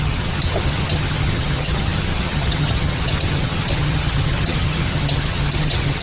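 Irregular clicks of a computer mouse, about fifteen of them, unevenly spaced and bunching together near the end, over a low steady hum.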